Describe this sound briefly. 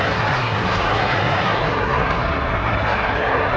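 Jet airliner taking off: a loud, steady engine roar with a thin whine that slowly falls in pitch.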